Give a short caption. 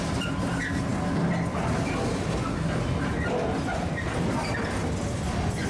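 Freight train of loaded container flat wagons rolling steadily past: continuous wheel-on-rail rumble and clatter, with scattered brief high squeaks.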